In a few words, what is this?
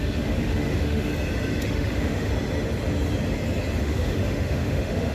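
freight train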